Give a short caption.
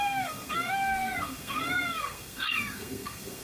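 A cat meowing through small laptop speakers: one long falling meow.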